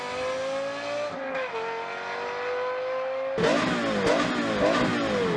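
Lexus LFA V10 engine accelerating hard, its pitch climbing steadily with a brief dip at a gear change about one and a half seconds in. From about halfway it gets louder, with a rapid string of rises and falls in pitch.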